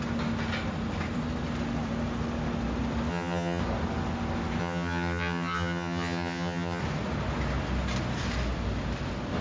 Avenue de Lyon, Toulouse, France - Teso Destroy
destruction of building, construction site, engine, destruction device, road traffic
captation : zoom h4n